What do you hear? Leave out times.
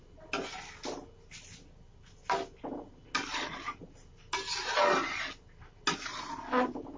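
A cooking utensil stirring and scraping in a pan. The strokes come at irregular intervals.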